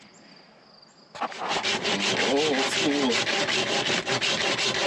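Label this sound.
hand saw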